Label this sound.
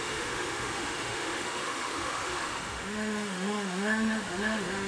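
hair dryer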